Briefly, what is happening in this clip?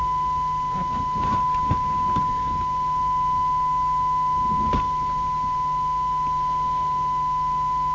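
Steady one-kilohertz test tone from the Amstrad CB901 CB radio's speaker, the receiver demodulating a signal generator's modulated test carrier during S-meter alignment, with a few faint clicks.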